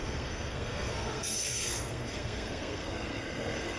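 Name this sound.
freight train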